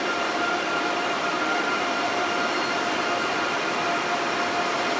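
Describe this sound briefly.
Deutsche Bahn ICE high-speed train moving slowly alongside a station platform: a steady whine from its electric traction equipment over the hiss of the train rolling past.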